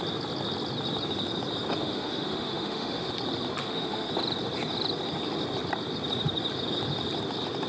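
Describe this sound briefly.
Steady high-pitched insect chorus over a low background hum.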